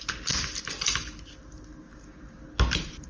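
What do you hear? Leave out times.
Filleting knife cutting along a sea perch's frame and through its tough skin, with short scrapes and crackles of the blade and taps on a bamboo cutting board.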